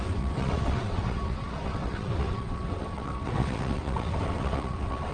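Running noise inside a Toyama Chiho Railway 14760-series electric railcar at speed: a steady rumble of the wheels on the rails with a thin steady whine and a few light knocks from the track.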